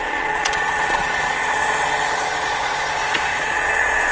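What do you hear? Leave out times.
EzyLif VBS8 8-inch band saw running steadily, its blade cutting through wooden boards fed by hand.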